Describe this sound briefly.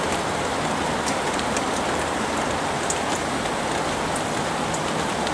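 Steady rainfall: an even hiss with scattered sharp ticks of single drops striking.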